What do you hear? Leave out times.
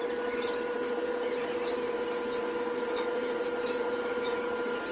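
Steady mechanical hum with several held tones over a noisy whir, like a small electric motor running.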